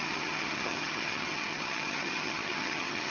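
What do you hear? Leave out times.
Band sawmill running steadily: a continuous machine noise with a steady high whine and no breaks or changes in level.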